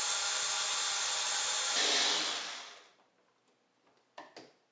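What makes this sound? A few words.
hand blender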